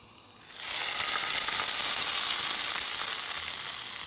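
Hot coconut-oil tempering of mustard seeds, dried red chillies and curry leaves poured into beetroot pachadi, sizzling and crackling loudly as it hits the curd-based curry. It starts suddenly about a second in and slowly dies down.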